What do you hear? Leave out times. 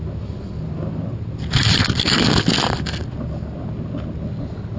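Fledgling robin shuffling on gravel right at the camera.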